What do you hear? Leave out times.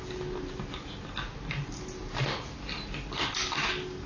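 Eating sounds: spaghetti with meat sauce being chewed, with sharp clicks and scrapes of a plastic fork against a disposable plate.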